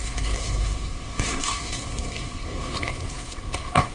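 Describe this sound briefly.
Metal serving spoon stirring and scooping fried cabbage and beef in a plastic plate: scattered soft clicks and scrapes.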